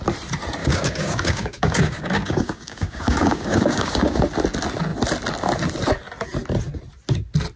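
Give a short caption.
Paper and card packaging rustling and crinkling as a box is unpacked by hand, in irregular handling noises with a couple of short pauses.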